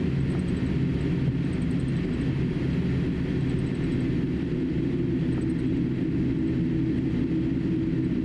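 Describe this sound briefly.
Cabin noise of a Boeing 787-8 taxiing: a steady low hum from its GEnx engines at taxi power, with a rushing hiss.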